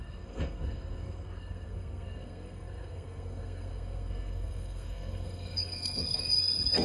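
GO Transit bilevel passenger coaches rolling slowly past as the train comes into the station, with a steady low rumble from the wheels on the rails. A wheel knocks over a rail joint about half a second in and again near the end. A high steady squeal from the braking train starts about five and a half seconds in.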